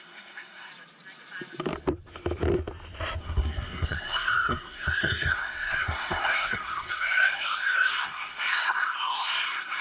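Water splashing and sloshing around a swimmer about one and a half seconds in. Then a young child crying and wailing in high, wavering cries, frightened of the water.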